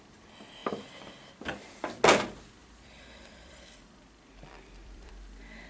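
Clear plastic blister tray of a trading-card box being handled: a few light clicks, then one louder crackle of plastic a little over one and a half seconds in.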